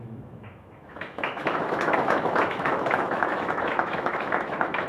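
Audience applauding, the clapping starting about a second in and dying away shortly before the end.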